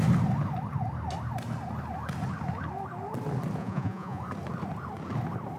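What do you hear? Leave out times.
A siren wails over a riot scene, with a steady stream of sharp bangs and pops.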